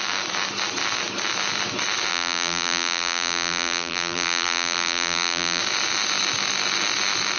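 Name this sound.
MIG welder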